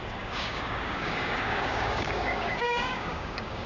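A vehicle passes on the road, its noise swelling and then fading, and gives one short horn toot about three seconds in.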